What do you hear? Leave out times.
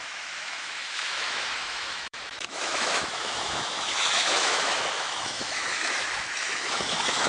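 Small Sea of Azov waves washing up over a beach of crushed shells.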